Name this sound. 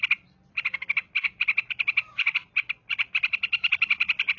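bulbul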